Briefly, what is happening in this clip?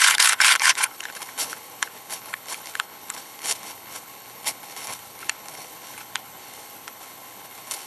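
Plastic pieces of a Square 2 twisty puzzle clicking as it is handled and its layers are twisted: scattered single clicks.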